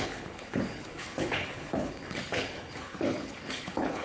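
Footsteps on a hard floor: a steady walking pace of about seven steps, each with a short ringing tail.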